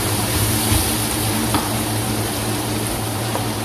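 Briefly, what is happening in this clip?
Sliced onions sizzling in hot oil in a wok, with the spatula now and then scraping and clicking against the pan as they are stirred. A steady low hum runs beneath.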